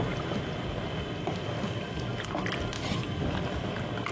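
Wooden spoon stirring a thick chicken and potato stew in a pot: wet stirring with a few scattered sharp clicks and knocks of the spoon against the pot, over a steady background hiss.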